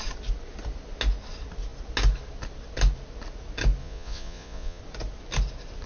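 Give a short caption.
A stack of glossy foil Panini Phoenix football trading cards being thumbed through by hand, one card moved at a time.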